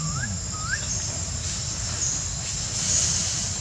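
Forest ambience: a steady high-pitched insect drone that swells about three seconds in, with two short rising bird whistles in the first second.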